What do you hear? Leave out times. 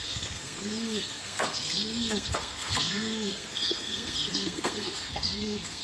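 A pigeon cooing.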